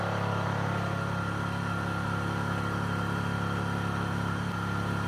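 Mini mill driven by a 900-watt brushless servo motor running steadily while a 3-inch fly cutter takes a 20-thousandths surfacing pass across 6061 aluminum, with a steady hum.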